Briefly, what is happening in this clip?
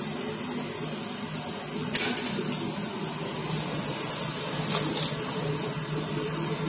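A metal utensil clanking irregularly against a wok as vegetables are stirred in boiling water to blanch them, over a steady hum.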